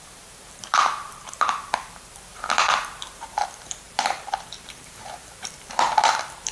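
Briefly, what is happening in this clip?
Dry white slate pencils being bitten and chewed.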